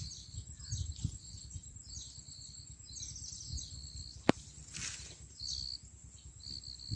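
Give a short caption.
Riverbank outdoor ambience.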